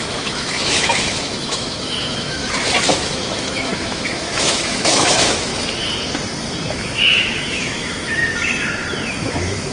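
Rummaging in a car's boot: a few short rustles of bags and packages being handled, the loudest about four and a half seconds in, over a steady hum of tropical forest insects and a few bird chirps.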